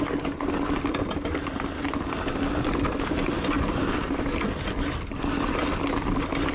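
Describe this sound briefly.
Hardtail mountain bike riding fast down a leaf-covered dirt singletrack: tyres rolling and crunching over dirt and leaves with a steady hum, and the bike knocking and rattling over bumps, heard through a chest-mounted GoPro.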